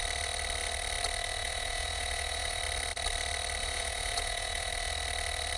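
Car starter solenoid chattering in very rapid clicks that run together into a steady buzz while the key is held in the start position: the sign of a dead battery. It stops abruptly near the end, with a brief break about halfway.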